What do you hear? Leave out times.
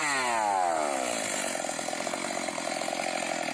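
Two-stroke chainsaw engine running at high revs.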